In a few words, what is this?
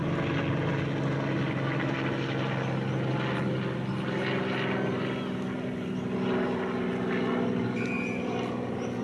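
engine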